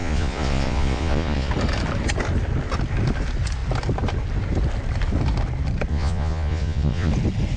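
Ride noise from a mountain bike descending a dirt singletrack: a steady rumble of wind buffeting the bike-mounted camera's microphone and tyres rolling over dirt, with frequent sharp clicks and rattles as the bike goes over bumps.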